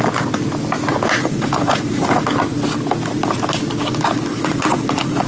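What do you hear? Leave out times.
Irregular small clicks and crinkles of plastic toy packaging handled by hand while the tie holding the figure is worked loose.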